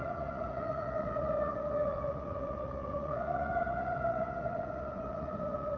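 A siren wailing slowly: its pitch rises a little twice, once just after the start and once about halfway through, and sinks gradually after each rise, over a steady low rumble.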